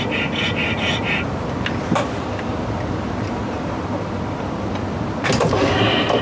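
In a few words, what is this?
scroll saw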